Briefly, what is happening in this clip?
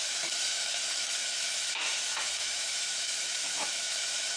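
Onion and oil sizzling in a small stainless steel pot, with a few sharp clicks of a utensil against the pot.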